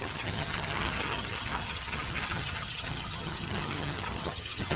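Water gushing and splashing into a boat's fish box packed with snapper, a steady rushing hiss over a low rumble, with a few small knocks.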